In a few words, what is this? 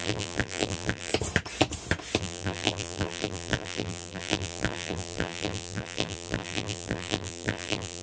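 air pump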